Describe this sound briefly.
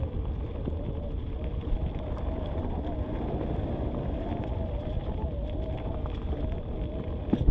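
Wind noise on the microphone and tyre rumble from an electric mountain bike climbing a dirt trail, with a faint wavering whine from its Shimano Steps E8000 mid-drive motor pulling under load.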